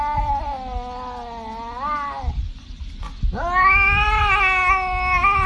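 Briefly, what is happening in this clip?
Tabby cat yowling in two long, drawn-out calls.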